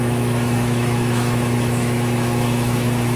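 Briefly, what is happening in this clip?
Crankshaft grinder running steadily, its grinding wheel regrinding a BSA A65 crankshaft journal toward 20 thousandths undersize.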